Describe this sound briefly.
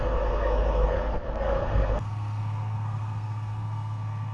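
Ford TW-25 tractor's six-cylinder diesel engine pulling a reversible plough through the soil, heard loud and close from the plough.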